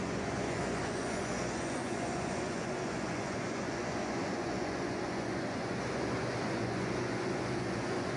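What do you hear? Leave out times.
Loud, steady industrial din of a running aluminium melting and holding furnace line: an even rushing noise with a few steady hums underneath, unchanging throughout.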